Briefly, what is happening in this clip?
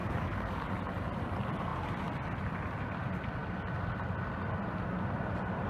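Motor vehicle passing.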